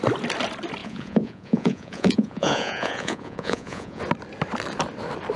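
Water splashing and sloshing at a small boat's side as a freshly caught walleye is handled over the gunwale, with scattered sharp knocks and clicks.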